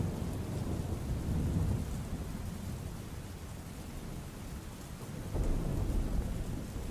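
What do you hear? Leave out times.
Steady rain with thunder rumbling.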